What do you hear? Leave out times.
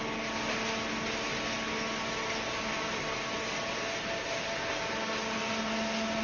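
Cardboard baler and its feed conveyor running: a steady industrial hum with a droning tone over a rushing noise.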